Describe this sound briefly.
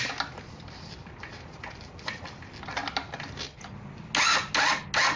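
Cordless drill/driver driving Phillips screws into the plastic motor housing of a pancake air compressor.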